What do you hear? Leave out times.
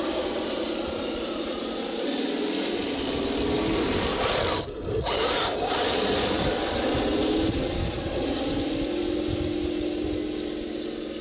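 RC Walker Bulldog light tank model driving on grass. Its electric drive motors and gearboxes whir, and a simulated engine note steps up and down in pitch as the throttle changes.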